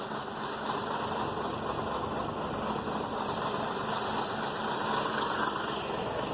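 Diesel engine of a narrow-gauge sugar-cane railway locomotive running steadily at close range as it moves slowly past.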